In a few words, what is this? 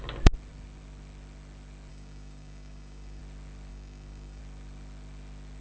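electrical hum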